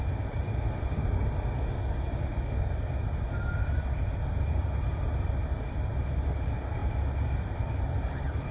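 Bharat Benz multi-axle tipper truck's diesel engine running steadily, a low rumble with no change in pitch.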